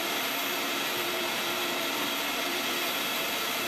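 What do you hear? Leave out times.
Vutek UV-curing flatbed printer running while printing onto rigid sheets: a steady machine whir with several constant high tones over a hiss.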